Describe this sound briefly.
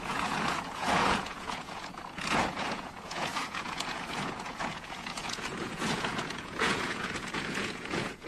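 Black plastic tarp crinkling and rustling as it is handled, shaken out and folded, with sharper crackles now and then.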